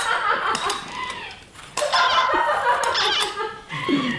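High-pitched wordless squealing and laughing voices, with a few sharp clinks of steel ladles against small steel bowls.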